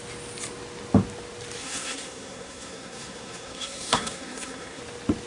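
Handling noise as a doll is fitted into a clear plastic doll stand: three soft plastic knocks and clicks (the loudest about half a second in, the others near the end) with light rustling between, over a faint steady hum.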